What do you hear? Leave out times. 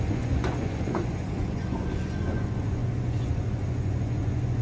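Busy city street traffic with a TTC Bombardier Flexity streetcar passing close by, with several sharp clicks as it goes over the tracks.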